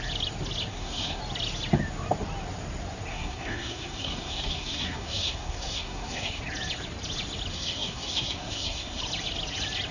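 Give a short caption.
Outdoor natural ambience.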